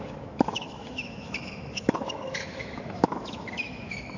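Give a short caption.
Tennis rally on a hard court.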